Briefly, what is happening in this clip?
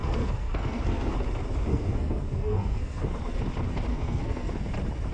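Mountain bike riding fast down a dirt trail: heavy wind noise on the microphone over a steady tyre rumble on the dirt, with frequent short knocks and rattles from the bike over bumps.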